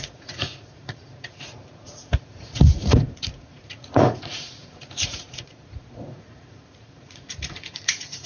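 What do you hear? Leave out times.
Clockwork spring motor of a Lehmann tin toy being wound.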